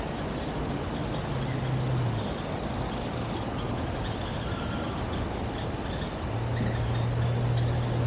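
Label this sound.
crickets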